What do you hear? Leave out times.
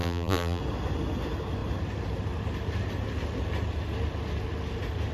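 SRT GEK-class diesel-electric locomotive running with a steady low engine drone as its train moves through the station.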